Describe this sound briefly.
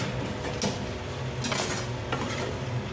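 Kitchen clatter: a handful of sharp knocks and clinks of utensils and items being handled on a food-stall counter, over a steady low hum.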